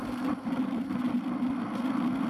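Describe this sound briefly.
Riding noise picked up by a camera mounted on a racing bicycle: a steady drone of tyre, road and wind noise as the bike rolls along with the group.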